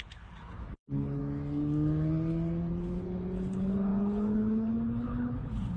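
A motor vehicle's engine accelerating, its pitch climbing steadily for about four seconds and then dropping near the end, as at a gear change. Before it, about a second of rustling and clicks from hands handling a bike pannier.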